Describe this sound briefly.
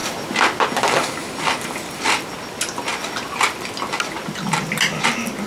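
A man eating: chewing and small mouth sounds, with irregular sharp clicks of a metal spoon against a plastic microwave-dinner tray.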